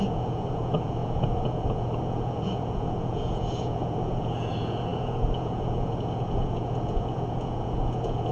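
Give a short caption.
Steady low rumble with a constant hum, and a few faint clicks.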